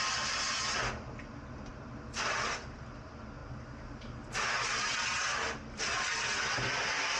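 Loud, steady mechanical rushing noise. It falls away for a few seconds after about a second and a half, with one brief surge in the lull, then comes back abruptly about four and a half seconds in and holds, apart from a short dip.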